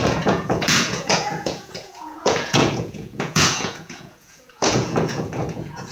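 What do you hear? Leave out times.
A small mini basketball being bounced and shot at an over-the-door hoop: a string of uneven knocks and thuds, about nine in all.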